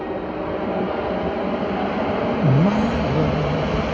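Low-flying Canadair amphibious water-bomber aircraft over a river, their turboprop engines making a loud, steady rumbling drone. The drone's pitch dips and comes back up about three quarters of the way in.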